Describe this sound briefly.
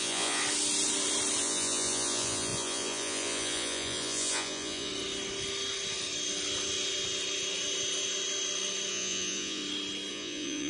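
Pressure washer running, its motor and pump humming steadily under the hiss of the water jet.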